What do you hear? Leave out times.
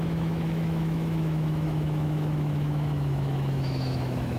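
Jet ski engine running hard at speed over a steady hiss of water and wind, its pitch sagging slowly.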